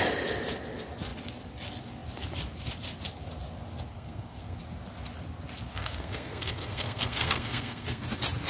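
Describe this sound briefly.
Dry leaves and ground litter rustling and crackling under footsteps and scampering puppies.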